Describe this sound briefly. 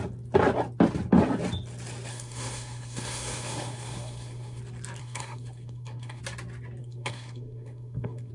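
Clear plastic bag crinkling and rustling as a ring light is pulled out of it by hand.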